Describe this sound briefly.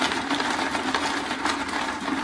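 Filter-media tubes poured into the basket of an Eheim Professionel 5e canister filter, a dense clattering rattle of many small pieces.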